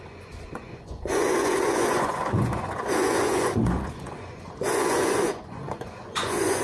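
Latex balloon being blown up by mouth: four strong breaths pushed into it, about one every second and a half, with quieter gasps for air between. Two short, low sputters with a falling pitch sound between the breaths, the second the loudest sound.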